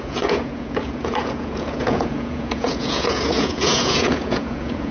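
Plastic blister packaging of a toy monster-truck pack being pried open, crackling with a series of sharp clicks and pops. About three and a half seconds in comes a second of rasping tearing as the cardboard card rips.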